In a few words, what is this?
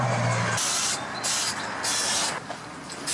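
spray can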